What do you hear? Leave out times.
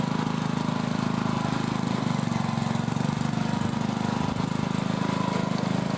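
Small engine of a Kubota tracked mini dump truck running steadily as the machine drives slowly over rough ground.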